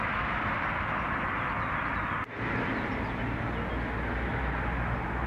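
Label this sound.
road traffic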